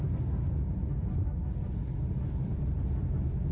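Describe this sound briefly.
Steady low rumble of a car driving along, heard from inside the cabin: road and engine noise.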